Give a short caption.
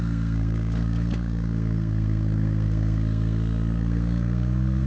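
Engine of a Baumalight mini skid steer running hard to drive its hydraulic S16 stump grinder, whose toothed wheel chews into a tree stump. The engine's pitch sags and recovers several times as the wheel bites into the wood.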